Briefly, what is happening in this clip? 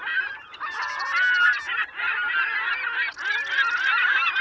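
A flock of waterbirds calling, many overlapping calls at once.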